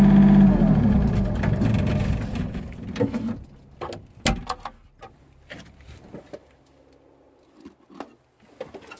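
Yanmar B37 mini excavator's diesel engine running, then shut off about a second in, winding down and falling in pitch over a couple of seconds. After that come scattered clicks and knocks, the sharpest about four and a half seconds in.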